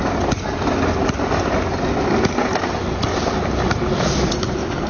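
Hard plastic wheels of a child's ride-on toy car rolling over rough, cracked asphalt, a continuous rumble, with a few sharp taps from a basketball bouncing on the pavement.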